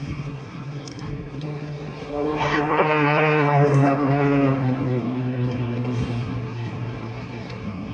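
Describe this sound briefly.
Extra EA-300 aerobatic planes' piston engines and propellers droning as the formation flies past.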